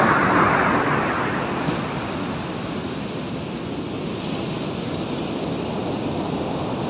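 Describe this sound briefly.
Ocean surf breaking and washing up the beach.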